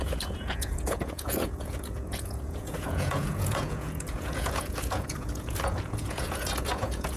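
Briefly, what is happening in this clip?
Close-miked wet chewing and mouth sounds of someone eating rice and dal by hand, with scattered sharp lip smacks and clicks, and the squish of fingers mixing food on a steel plate.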